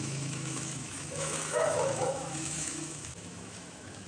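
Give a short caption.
Chicken pieces on skewers sizzling over hot charcoal just after being brushed with cooking oil.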